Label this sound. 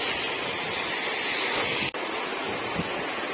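rushing water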